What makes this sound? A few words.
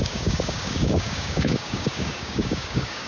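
wind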